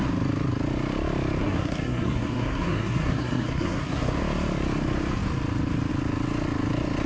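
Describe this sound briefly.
450cc four-stroke dirt bike engine being ridden, its pitch rising and falling with the throttle.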